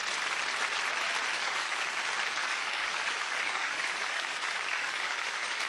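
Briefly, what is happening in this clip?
Studio audience applauding, loud and steady throughout, tailing off just after.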